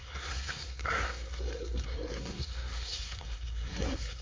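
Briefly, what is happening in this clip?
Gloved hands scraping through loose ash and soil and working a small glass jar free.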